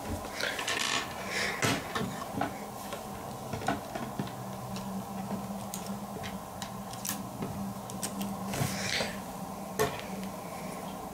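Scattered light clicks and taps of plastic K'nex pieces being handled, slid onto a rod and set down on a wooden table, over quiet room tone.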